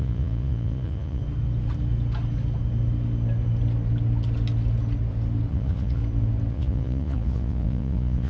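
A motor running with a steady low hum, with a few faint clicks over it.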